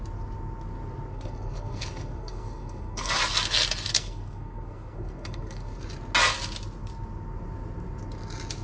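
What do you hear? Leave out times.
Kitchen utensil sounds: a spatula scraping under baked tuna patties on a baking tray and patties being set on a ceramic plate, in separate scrapes and knocks.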